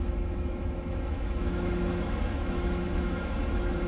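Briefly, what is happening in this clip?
Steady low rumble of a trailing suction hopper dredger's shipboard machinery, with a constant hum over it.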